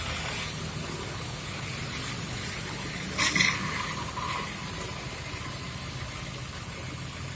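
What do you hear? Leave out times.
Suzuki Ertiga car engine idling steadily.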